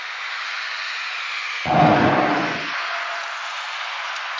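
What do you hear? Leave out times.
Wind buffeting the microphone beside a main road, with road traffic passing. Low rumbling gusts come at intervals.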